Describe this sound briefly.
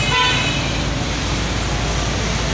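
Vehicle horns from street traffic.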